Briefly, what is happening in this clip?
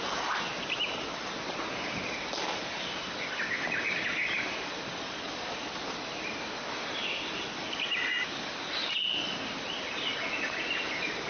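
Steady high-pitched insect drone with scattered faint bird chirps, broken by a few sharp clicks.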